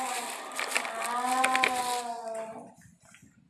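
A person's voice drawn out in two long, held notes with a slight bend in pitch. The first fades just after the start, and the second comes about half a second in and lasts about a second and a half, with a few sharp clicks over it.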